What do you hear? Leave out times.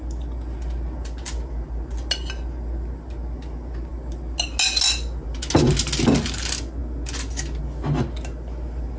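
A metal spoon clinking against a ceramic bowl as marinade is spooned out and the spoon is set down in the bowl: scattered sharp clinks.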